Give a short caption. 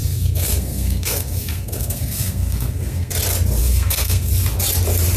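Scissors cutting through newspaper in repeated crisp snips.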